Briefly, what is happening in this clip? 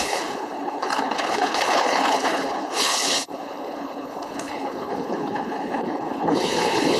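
Gremo 1050H forestry harvester at work: its engine and hydraulics run steadily while the harvester head feeds and processes a conifer log.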